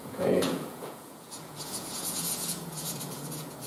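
Felt-tip marker writing on flip-chart paper, a run of short faint strokes starting about one and a half seconds in.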